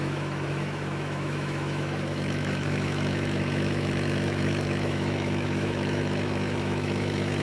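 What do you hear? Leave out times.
Tractor engine running steadily while towing a rotary hay rake, a low even hum.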